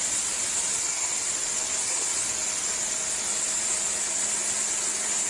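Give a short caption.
ORPAT mixer grinder's motor running steadily with a high whine as its steel jar grinds a dry ingredient to a fine powder.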